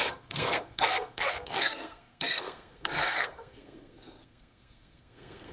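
Hand file stroked back and forth across the metal face of a bezel rocker, about seven quick file strokes, filing off a casting line and sharp edges. The strokes stop a little past halfway, leaving only faint room noise.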